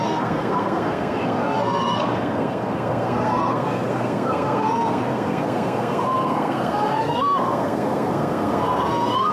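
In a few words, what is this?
gull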